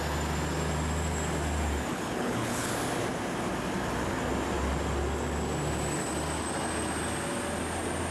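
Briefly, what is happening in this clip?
DB class 633 (Pesa Link) diesel multiple units moving along a station platform: a steady diesel engine hum with a thin high whine that rises in pitch.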